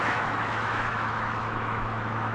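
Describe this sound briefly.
Interstate highway traffic: vehicles approach and pass one after another, each a swelling and fading rush of tyre noise, starting with a semi truck.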